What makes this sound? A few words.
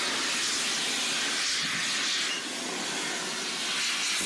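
steam locomotive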